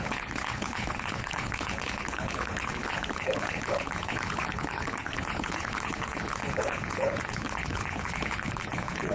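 Ringside spectators applauding, a dense patter of many hands clapping, with a few voices mixed in.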